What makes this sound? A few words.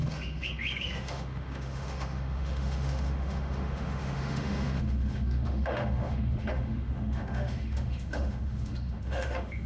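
metal mould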